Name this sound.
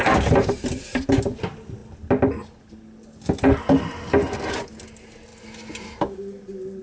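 pipe fittings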